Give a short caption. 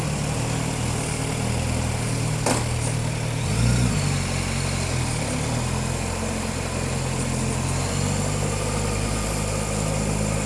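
Suzuki GSX-S1000GT's inline-four engine running at low, fairly steady revs as the bike trickles along in traffic.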